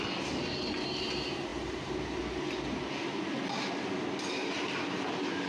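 A metal ladle stirring and scraping in a steel cooking pot, with a sharp clink of metal on metal about three and a half seconds in, over a steady hiss.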